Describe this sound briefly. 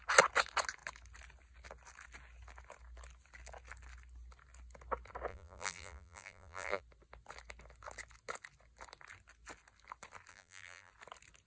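Hands squeezing and kneading thick Pears soap lather over a bowl of soapy water: wet squishing with the fine crackle of bursting foam bubbles.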